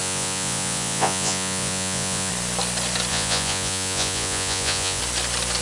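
Wire whisk ticking lightly against a stainless steel bowl as garlic aioli is whisked, a few quick clicks a second starting about three seconds in.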